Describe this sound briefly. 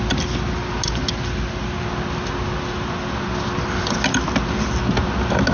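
Irregular sharp metallic clicks and clinks of a box-end wrench working against a seized AC line fitting and nearby metal in an engine bay.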